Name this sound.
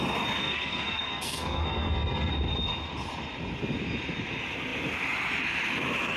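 freight train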